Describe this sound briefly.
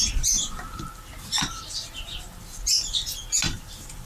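Small birds chirping in quick repeated bursts, on and off throughout, with a faint low rumble underneath.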